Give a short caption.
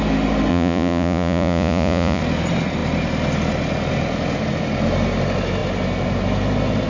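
JCB backhoe loader's diesel engine working as the machine pushes soil with its front bucket.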